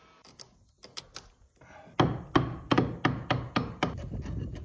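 A wood chisel being driven into a wooden beam, breaking out the slices of wood between saw kerfs. It starts with a few light knocks and then settles into steady sharp knocks, about three a second, from two seconds in.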